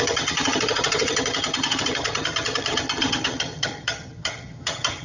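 Hand-crank cable winch ratcheting as its handle is turned to wind the steel cable onto the drum under light tension: the pawl clicks over the gear teeth about ten times a second, then slows to a few separate clicks near the end and stops.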